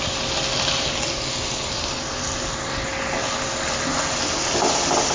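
Spice paste sizzling steadily in hot oil in a frying pan, a soft even hiss. Near the end come a few light knocks as tomato pieces go into the pan and a spatula stirs them in.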